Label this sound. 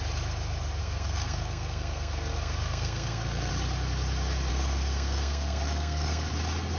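diesel engine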